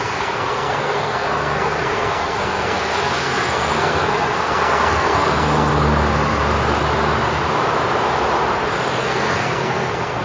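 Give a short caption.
Road traffic on a city street.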